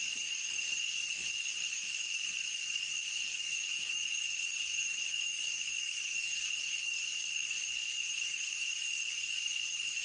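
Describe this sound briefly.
A steady, high-pitched, unbroken insect drone from the rainforest, holding one pitch throughout.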